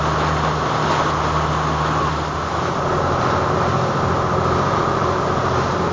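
Fishing boat under way: its engine's steady low hum, with the rush of wind and water past the hull.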